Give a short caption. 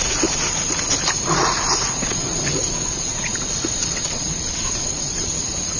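Steady high-pitched chorus of insects, like crickets, with scattered soft clicks and mouth smacks from someone chewing and eating rice by hand.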